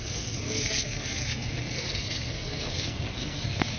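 Steady background noise at a street food stall, a low hum under a hiss, with one sharp click near the end.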